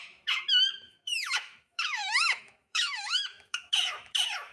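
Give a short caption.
Rose-ringed (Indian ringneck) parakeet calling over and over.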